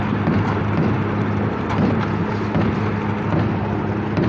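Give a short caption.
Engine of the concrete pump delivering ready-mix running steadily.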